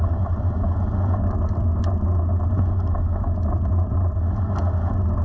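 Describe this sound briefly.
Steady rumble of a mountain bike rolling over a gravel road, mixed with wind on the camera microphone, with a few small clicks and rattles from the gravel and the bike.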